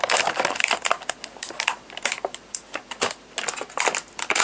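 Stiff plastic toy packaging being handled: a run of sharp clicks and short crinkling rustles as the blister tray and ties are worked at.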